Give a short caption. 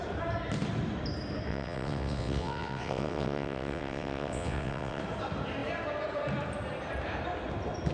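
Live futsal play on a wooden court in a large, echoing sports hall: players calling out, the ball thudding off feet and the floor, and short high squeaks from shoes.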